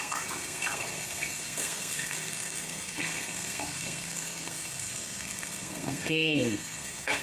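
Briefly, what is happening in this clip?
Asparagus and garlic simmering in chicken broth in a wok: a low, steady sizzling hiss.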